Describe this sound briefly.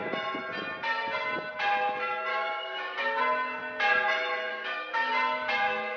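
A ring of six church bells, with a tenor of 8-3-22 cwt tuned to G, being rung in change ringing: a fast, unbroken sequence of bell strikes.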